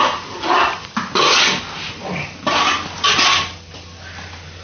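Steel plastering trowel scraping plaster off a hawk and across the wall in a series of short, sharp metal scrapes.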